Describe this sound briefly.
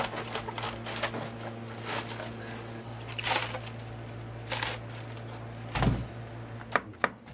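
Kitchen knife chopping on a cutting board.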